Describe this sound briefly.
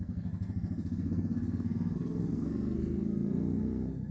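1994 Encon 36-inch ceiling fan running fast, its spinning blades giving a rapid, rhythmic pulsing whoosh.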